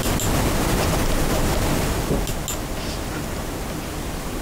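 A few faint computer mouse clicks, coming in pairs, against near silence.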